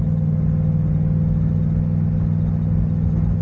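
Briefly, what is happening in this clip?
Twin-turbo race car's engine droning steadily at a light cruise of about 2,400 rpm, off boost, heard from inside the car.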